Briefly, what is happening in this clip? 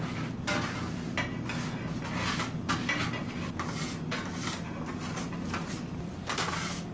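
Light kitchen handling sounds: scattered clinks, taps and rubs of utensils and containers.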